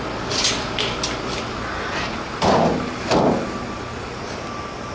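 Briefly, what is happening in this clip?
Rear doors of a Ford Transit van slammed shut one after the other.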